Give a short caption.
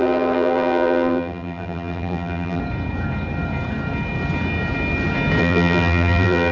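Freight locomotive air horn sounding.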